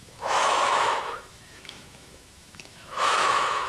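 Two slow, airy breaths from a woman exercising, about a second each and a few seconds apart, picked up close by a clip-on microphone. The breathing comes with the effort of a controlled seated twist exercise.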